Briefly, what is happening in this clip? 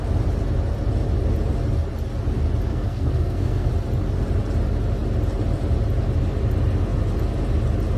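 International semi truck's MaxxForce 13 diesel engine running with a steady low drone, heard inside the cab as the truck turns around and rolls slowly across a lot.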